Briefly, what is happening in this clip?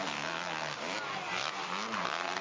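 Motocross bike engine revving up and down as it rides the dirt track, its pitch rising and falling repeatedly.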